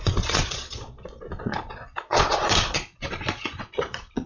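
Cardboard trading-card blaster box being torn open and its plastic-wrapped packs handled: irregular crinkles, taps and clicks, loudest a little over halfway through.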